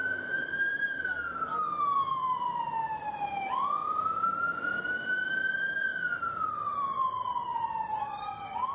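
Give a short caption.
Emergency vehicle siren wailing.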